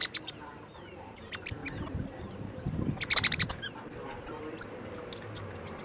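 Quail calling: a short burst of rapid repeated notes at the start, another about three seconds in, with faint chirps between.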